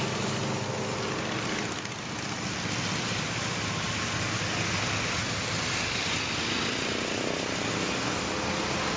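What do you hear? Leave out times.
A long column of motorcycles riding past one after another, many engines running at once in a steady mass of engine noise from cruisers and sport bikes.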